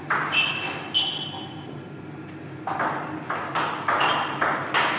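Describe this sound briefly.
Table tennis ball clicking off the table and the players' bats.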